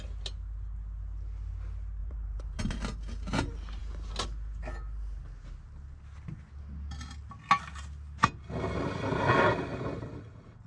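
Clinks and knocks of a steel lid lifter against the handle and rim of a 12-inch Lodge cast-iron Dutch oven lid covered in charcoal briquettes. Two sharp clacks come just before a longer grating scrape near the end, as the lid is shifted on the pot.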